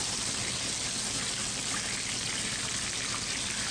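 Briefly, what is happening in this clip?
Whole tilapia deep-frying in hot oil in a pan: a steady, dense sizzle of bubbling oil.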